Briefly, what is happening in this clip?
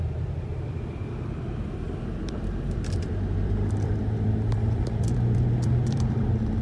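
Car engine and road noise heard from inside the cabin while driving slowly.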